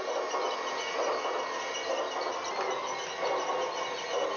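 Battery-operated G-scale toy train running along its track close by: a steady mechanical noise from the motor and wheels.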